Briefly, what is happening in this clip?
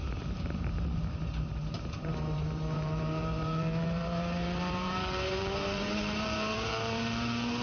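In-cabin sound of an FD3S Mazda RX-7 race car's rotary engine at racing speed.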